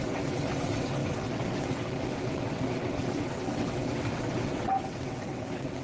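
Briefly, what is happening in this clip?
Rice vermicelli frying and sizzling in a wok over a gas burner as a wooden spatula stirs it, over a steady low hum.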